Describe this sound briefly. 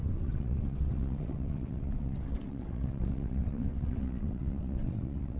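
Wind buffeting the microphone: a steady, loud low rumble, with a faint steady low hum underneath.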